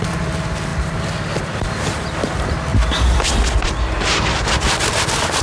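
Gloved hands pushing loose, crumbly field soil back over an opened maize seed row: scattered soft crackles and clicks of falling earth, with one sharper click about one and a half seconds in and a brief low rumble a little past the middle.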